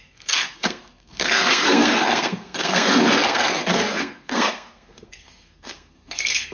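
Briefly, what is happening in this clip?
Packing tape being pulled off the roll in a series of loud rips as it is wrapped around a box.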